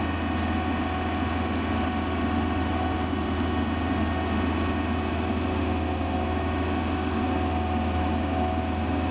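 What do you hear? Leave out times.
A 2006 John Deere 320 skid steer loader's diesel engine running steadily under load while pushing snow, heard from the operator's seat with a strong low hum.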